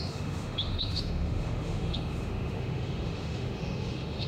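Baby chicks peeping faintly: short, high, upward-sliding peeps, scattered and irregular, with a quick run of them about a second in.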